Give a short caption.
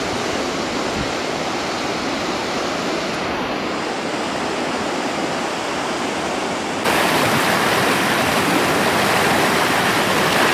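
Steady rush of a river's flowing water.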